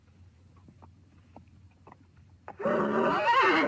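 A quiet stretch with a few faint knocks, then nearly three seconds in a horse whinnying loudly, a quavering call that rises and falls in pitch.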